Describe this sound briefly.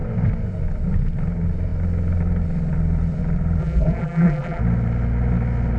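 Yamaha WaveRunner personal watercraft running at speed over open water, its engine note rising and falling several times as the throttle changes, over a steady rush of water.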